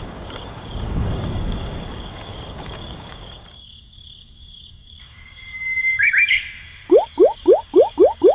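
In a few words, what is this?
rain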